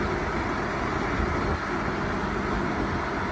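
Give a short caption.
Case IH Magnum 315 tractor's six-cylinder diesel engine idling steadily.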